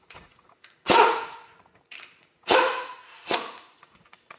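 Three sharp metallic cracks, each with a brief ring: one about a second in, then two close together near three seconds. These are the 14 mm nuts on a Toyota Land Cruiser 100 Series front hub flange being broken loose.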